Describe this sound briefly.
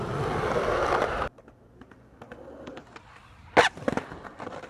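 Skateboard wheels rolling loudly over rough pavement and concrete, broken by sharp cracks of the tail popping and the board landing.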